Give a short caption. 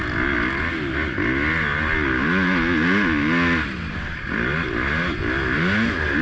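Racing dirt bike engine being ridden hard, its pitch rising and falling over and over as the throttle is opened and shut, with steady rushing noise throughout.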